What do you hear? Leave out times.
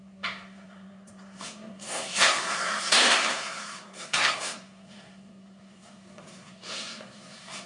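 Bumps, knocks and scraping as a tall fridge-freezer cabinet is handled and turned round on its metal stand.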